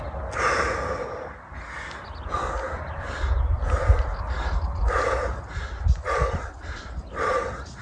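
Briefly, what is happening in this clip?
A man breathing hard through bodyweight squats.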